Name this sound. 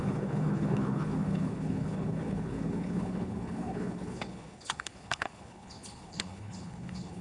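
engine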